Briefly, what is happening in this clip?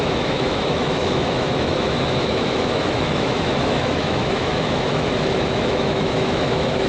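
Indoor skydiving vertical wind tunnel running: a steady, even rush of air with a constant fan hum beneath it.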